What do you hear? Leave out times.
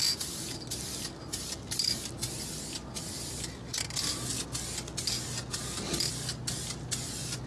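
Aerosol can of clear semi-gloss polyurethane spraying in many short hisses as a coat of finish goes on a wooden rifle stock.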